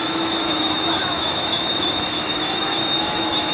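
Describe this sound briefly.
Steady jet turbine whine: a constant rushing noise with a high held whistle and a lower held hum, as from an airliner's turbine running at the gate.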